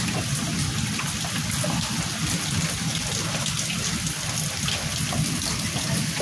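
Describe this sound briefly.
Steady rain falling and dripping during a thunderstorm, with many small drop ticks.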